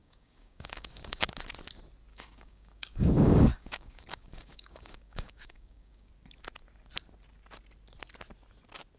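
Close-miked chewing of crispy sauced fried chicken wings: crackly crunches and sharp mouth clicks. A loud, deep burst about three seconds in is the loudest sound, with another run of crunching near the end.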